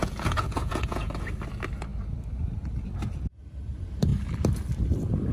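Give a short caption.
Car tyre rolling over a row of green apples, crunching and cracking them one after another.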